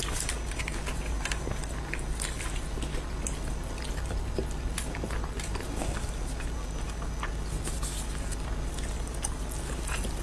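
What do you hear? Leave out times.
Close-miked eating of a spicy roast chicken: chewing and biting the meat while it is pulled apart by plastic-gloved hands. Many small clicks throughout.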